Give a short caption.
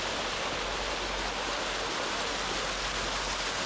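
Water fountain jets spraying and splashing down into the basin: a steady, even rush of falling water.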